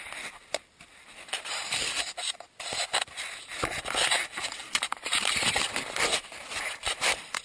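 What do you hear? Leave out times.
Close scraping, rustling and crackling of clothing and dry brush against a body-worn camera's microphone, with many sharp clicks.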